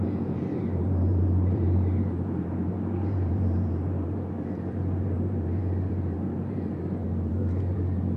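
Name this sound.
ship engine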